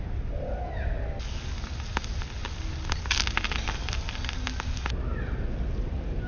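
Chicken dosa sizzling and crackling on a small hot iron griddle, starting about one and a half seconds in and cutting off suddenly a few seconds later. Faint chirps are heard before and after it.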